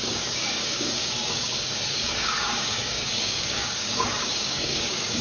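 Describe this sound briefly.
Bathroom sink tap running steadily.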